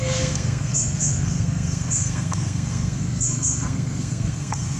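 Outdoor ambience: a steady low rumble, with short high-pitched chirps repeating irregularly and a couple of faint clicks.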